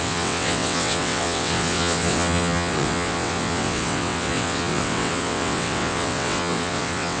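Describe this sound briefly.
Heavy rain falling steadily, an even hiss of drops striking surfaces.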